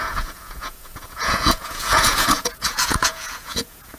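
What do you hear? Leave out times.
Rustling and scraping as someone clambers through dry branches, dead leaves and loose debris.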